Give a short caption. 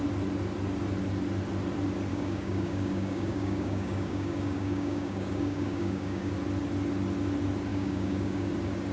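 Steady low mechanical hum that holds at one level throughout.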